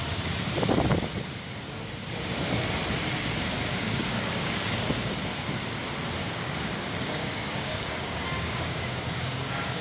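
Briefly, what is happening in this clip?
Busy city road traffic, with vehicles running and passing in a continuous noise.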